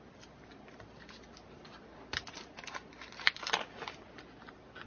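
Small clear plastic packet crinkling as it is opened and the lens is slid out, in a few short crackly bursts starting about two seconds in.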